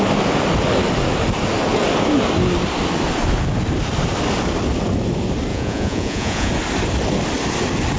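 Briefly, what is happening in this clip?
Small ocean waves breaking and washing up a sandy shore.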